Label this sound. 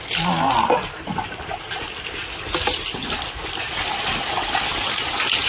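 water tap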